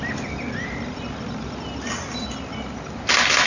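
A few faint bird chirps, then near the end a loud half-second rattle of rapid clicks: a camera shutter firing in a fast burst.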